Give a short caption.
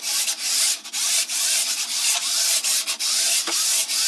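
Combat robot's brushed RS550 drive motors and BaneBots P60 planetary gearboxes whining as it drives around in short runs, the whine rising and falling as it speeds up and slows, with brief pauses between runs.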